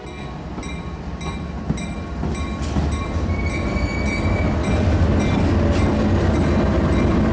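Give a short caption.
CSX diesel freight locomotive passing close by, its engine rumbling while the air horn sounds.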